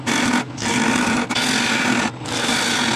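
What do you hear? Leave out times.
Wood lathe spinning at about 1,000 RPM, its motor humming steadily, while a gouge hollows a hard cherry bowl blank.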